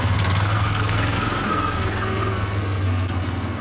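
An engine idling: a steady low rumble.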